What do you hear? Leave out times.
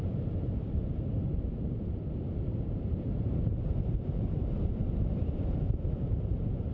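Airflow rushing over a GoPro Hero HD on a HobbyKing EPP-FPV radio-controlled foam plane gliding with its motor off, a steady, low rush.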